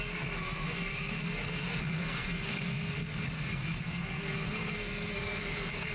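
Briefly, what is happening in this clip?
Two-stroke racing kart engine running hard through a lap, its pitch climbing as it accelerates and falling back as it slows for the corners, over and over, heard from onboard the kart.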